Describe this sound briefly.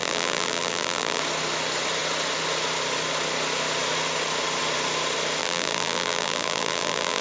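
The small gas engine of a portable band sawmill running steadily at an even speed as the mill cuts slowly along a log.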